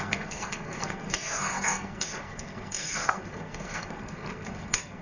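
A wooden spatula stirring thick, wet lentil dal in a metal kadai, with repeated scrapes and knocks against the pan's sides and bottom.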